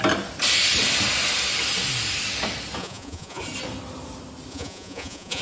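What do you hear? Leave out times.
Compressed air hissing from a powered magnetic sheet-metal brake.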